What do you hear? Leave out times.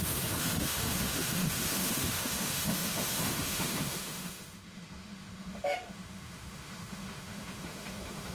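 NGG16 Garratt steam locomotive passing close by at low speed.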